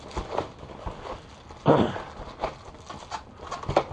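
Crinkling and rustling of a foil-faced bubble-insulation wing bag as a foam model-airplane wing is pushed down into it: irregular crackles, with a louder rustle about halfway through.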